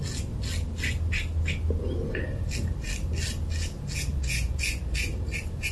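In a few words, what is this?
razor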